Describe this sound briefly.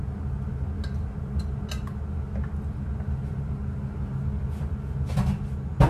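Metal spoon clinking and scraping against a glass bowl as raw chicken pieces are moved into a plastic bowl.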